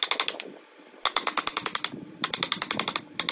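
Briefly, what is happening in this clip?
A chisel being struck into a wooden beam, chopping out a joint.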